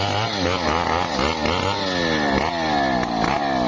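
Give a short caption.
Stihl chainsaw running at steady high revs in the cut.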